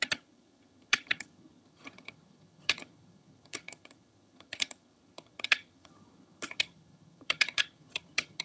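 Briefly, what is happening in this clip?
Long fingernails tapping on a hard, glossy plastic face mask: irregular sharp clicks, often several in quick succession.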